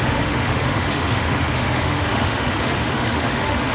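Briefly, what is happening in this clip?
Steady running noise of a cable-drawn Doppelmayr Cable Liner people mover cruising along its elevated guideway: an even low rumble with hiss, heard from aboard the car.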